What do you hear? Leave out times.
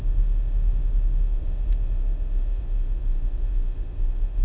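Low, steady rumble of a car driving along a town street, heard from inside the cabin: engine and tyre noise.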